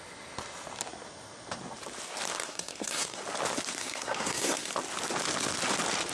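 Rustling and crackling noise, thickening into dense crackles from about two seconds in.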